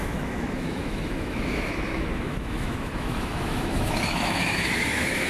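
Steady city street traffic noise: a continuous rumble of cars, with a brighter hiss swelling about three and a half seconds in.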